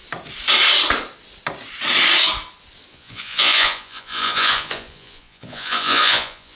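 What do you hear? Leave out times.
Hand plane taking shavings off a plywood strip to thin it.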